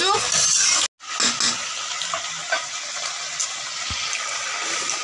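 Kadaknath chicken and potatoes frying dry in a kadai, a steady sizzle with small scattered ticks, after the earlier water has cooked off and before fresh water goes in. A couple of sharp clicks of the metal spatula against the pan about one and a half seconds in.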